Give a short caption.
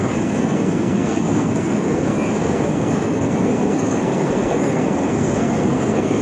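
Freight train of empty double-deck car-carrier wagons rolling past close by.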